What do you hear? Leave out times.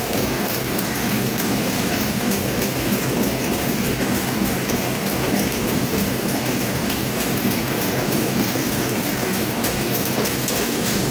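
Twin-lane tobacco-pouch-making machine running at production speed, turning printed film into pouches: a steady, fast mechanical clatter over a constant low hum.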